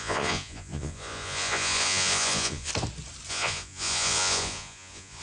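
Scattered light knocks and clicks, with soft rubbing between them, as a Speedtech top-mount turbo exhaust manifold is handled and turned over.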